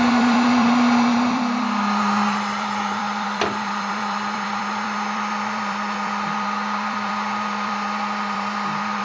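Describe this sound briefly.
Electric heat gun running steadily, a motor hum over the rush of blowing air.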